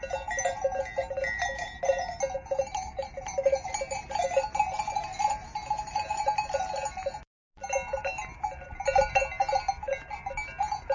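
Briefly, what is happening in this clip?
Bells on a grazing flock of Merinolandschaf sheep, clanking continuously as the animals move and crop grass.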